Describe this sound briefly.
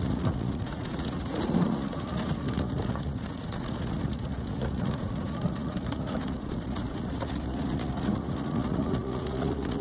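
Rain pattering on the car's roof and windshield, heard from inside the moving car over the steady hum of the engine and tyres on wet pavement. A few louder swells come and go at irregular spacing.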